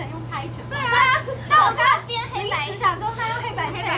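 Several young women's voices overlapping, calling out excitedly and laughing during a hand game to pick teams, loudest in sharp, high-pitched shouts about one and two seconds in.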